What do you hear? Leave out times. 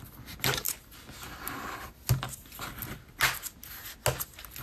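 Heavy cardstock being folded along a scored edge and creased with a bone folder on a cutting mat: soft paper rustling broken by about five sharp clicks and taps.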